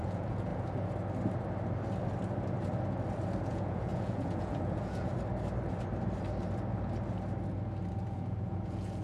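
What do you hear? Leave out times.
ICE 3 high-speed electric train running and gathering speed, heard from inside the passenger car: a steady rumble of wheels on rail.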